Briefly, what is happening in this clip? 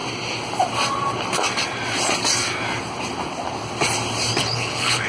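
Padded practice spears knocking together in sparring: a handful of short, sharp clacks spread out.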